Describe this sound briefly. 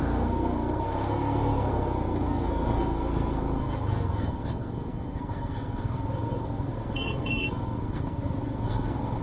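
Motorcycle engine running under way through a water crossing on a mountain road, its note rising and falling over a heavy low rumble.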